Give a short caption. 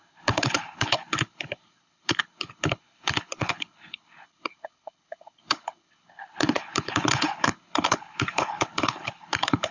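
Typing on a computer keyboard.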